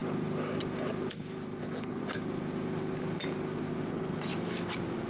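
Hands handling the miter lock and fence of an Evolution S380CPS metal-cutting chop saw: a few sharp clicks and scrapes of plastic and metal parts, with a short rustling burst about four and a half seconds in. A steady low hum runs underneath.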